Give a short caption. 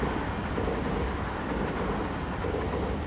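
A Tokyu 5050-series (4000 subseries) electric train running past, its wheels clattering rhythmically over the rail joints. After a brief dip, a Tobu 9000-series electric train passes loudly.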